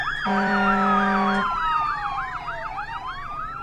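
Emergency vehicle siren: a fast yelp rising and falling three to four times a second over a slower wail that sweeps down and then back up. A steady horn blast starts about half a second in and lasts about a second.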